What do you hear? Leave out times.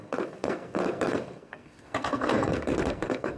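Fireworks firing from the deck at close range.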